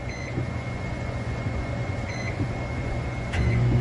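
Oster countertop microwave's keypad beeping three times as its buttons are pressed, then a click about three and a half seconds in as the oven starts up and a steady low hum of it running.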